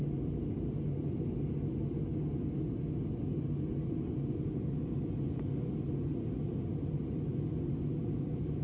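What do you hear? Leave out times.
Steady cabin noise inside an Airbus A320-family airliner in flight: a constant low drone of the jet engines and rushing air heard at a window seat.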